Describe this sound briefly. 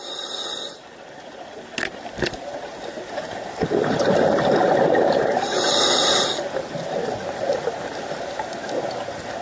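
Scuba diver breathing through a regulator underwater.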